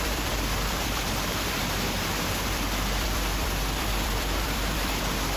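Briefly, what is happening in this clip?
Steady, even rush of running water, unbroken throughout.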